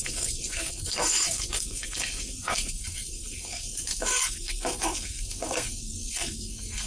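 Cashews and almonds sizzling as they fry in hot ghee, with a steel spoon stirring them and knocking and scraping against the pan every second or so.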